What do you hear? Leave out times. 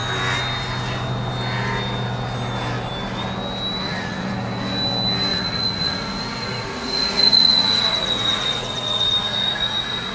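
Radio-controlled model airplane's motor and propeller whining in flight, the pitch drifting up and down with the throttle and growing louder at several points as the plane passes.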